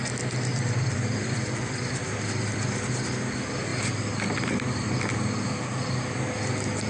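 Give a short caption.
Outdoor ambience of insects chirring steadily over a constant low hum, with a few short knocks and taps.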